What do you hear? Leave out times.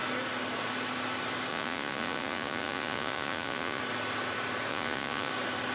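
John Deere 4230's turbocharged 404-cubic-inch diesel running steadily under load on a PTO dynamometer: a loud, even rush of noise with a constant hum and whine that hold one pitch throughout.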